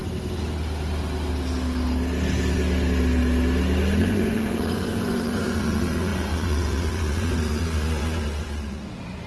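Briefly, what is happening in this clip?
Porsche 918 Spyder's V8 running at low speed with a heavy deep rumble, its pitch rising and falling as it creeps along.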